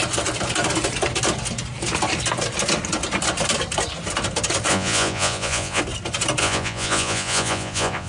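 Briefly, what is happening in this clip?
Dense clicking and rustling as a young pigeon is held and dosed by hand.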